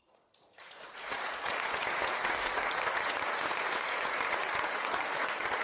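Audience applause breaking out about a second in, after a short hush at the end of the brass band's piece, and quickly building to steady clapping.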